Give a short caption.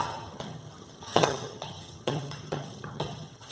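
Paint roller being worked back and forth in a plastic paint tray to load it with paint.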